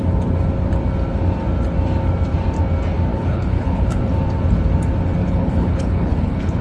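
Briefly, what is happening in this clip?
Steady low drone of a ship's machinery, with a few faint steady whining tones above it and scattered faint ticks.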